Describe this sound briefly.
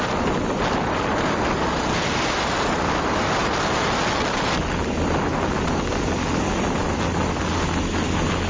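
Wind rushing over the microphone of a moving motorcycle, a steady loud rush.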